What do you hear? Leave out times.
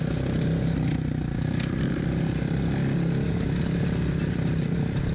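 Regulmoto dirt bike's engine running under way at a fairly even pace, heard from the rider's seat, with a rushing noise over it.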